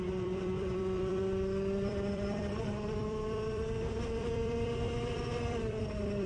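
IAME KA100 100cc two-stroke kart engine pulling at full throttle down a straight, its pitch climbing slowly, then dropping about six seconds in as the throttle comes off for the next corner. A heavy low rumble runs underneath.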